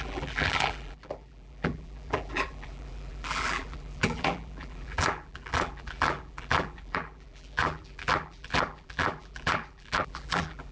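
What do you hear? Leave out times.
Kitchen knife chopping green onion on a wooden cutting board.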